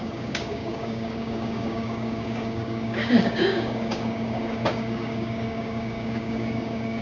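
Jenn-Air dishwasher running its rinse-only cycle: a steady motor hum, with another tone joining about a second in, and a few faint clicks.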